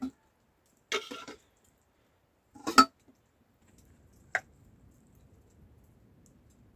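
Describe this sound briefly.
A serving ladle knocking and scraping against a metal pot and a steel plate as cooked maize porridge is scooped out and served: about six separate clacks at uneven intervals.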